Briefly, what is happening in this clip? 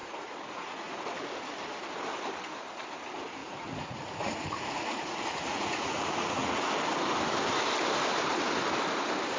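Steady wash of small waves and wind.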